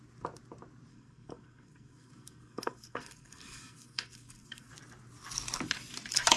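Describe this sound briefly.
Scattered light clicks and scrapes of stranded steel control cable and its loose wire strands being worked by hand in a splice.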